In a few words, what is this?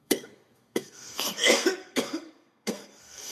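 cough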